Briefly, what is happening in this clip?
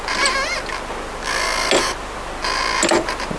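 Junk rig's rigging and wooden yard creaking as the boat moves.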